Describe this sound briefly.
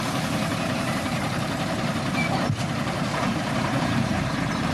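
Diesel dump truck engines idling and running steadily.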